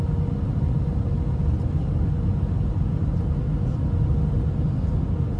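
Steady loud cabin noise of a jet airliner in flight, heard from a seat over the wing: a deep rumble of engine and airflow with a faint steady hum running through it.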